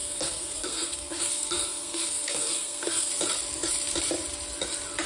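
Sliced onions frying in mustard oil in a non-stick pan, sizzling steadily while a steel spoon stirs them, scraping and tapping against the pan about twice a second.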